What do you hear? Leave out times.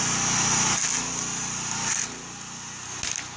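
Homelite electric chainsaw running steadily as it cuts through a big cedar trunk.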